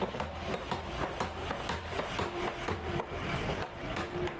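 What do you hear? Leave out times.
Hammer striking a hoop driver held against the steel hoop of a wine barrel, driving the hoop along the staves.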